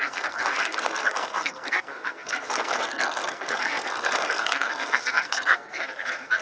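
A crowd of ducks quacking and chattering, many short calls overlapping without a break.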